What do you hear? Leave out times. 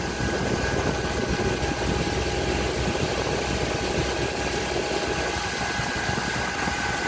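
Motorboat engine running steadily while the boat cruises, with a steady high whine over a rushing hiss of wind and water.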